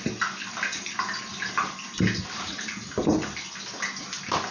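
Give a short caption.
Wooden rolling pin working oiled dough on an oilcloth-covered table: soft rubbing and rolling, with scattered light knocks as the pin and hands press and shift the dough.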